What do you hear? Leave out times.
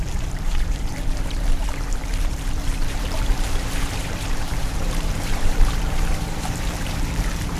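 Catamaran motoring on calm water: a steady engine hum with water rushing along the hulls.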